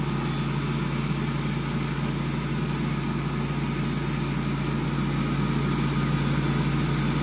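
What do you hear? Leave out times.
Wood-Mizer LT15 Wide band sawmill running under load as its band blade saws lengthwise through a large cypress log: a steady engine drone with the hiss and rattle of the blade in the wood.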